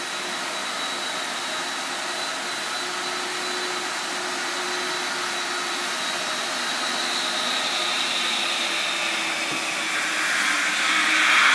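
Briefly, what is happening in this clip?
Steady drone of industrial machinery with faint high, whining tones.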